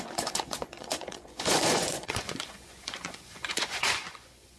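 Wendy's paper takeout bag crinkling and rustling in irregular bursts as it is grabbed and carried off, with a sharp knock about four seconds in.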